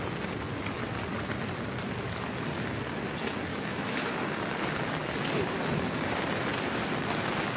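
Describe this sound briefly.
Heavy rain falling.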